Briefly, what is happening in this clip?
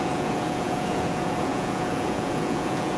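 Bombardier R142 subway car heard from inside as it brakes along a station platform: steady rumble and rail noise with a constant whine.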